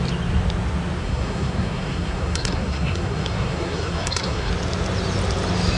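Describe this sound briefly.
Outdoor yard ambience: a steady low mechanical hum from unseen machinery.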